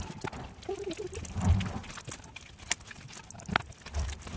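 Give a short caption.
Clear-glue slime being kneaded by hand in a metal mixing bowl: soft, irregular sticky clicks and squishes as it is squeezed and pulled.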